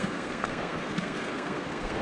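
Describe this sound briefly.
Steady rush of a creek running high after heavy rain.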